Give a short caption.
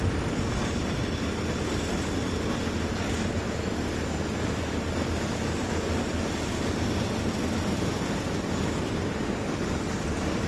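Steady low rumble of a large construction site, with heavy diesel machinery such as excavators and trucks running, and no single knock or event standing out.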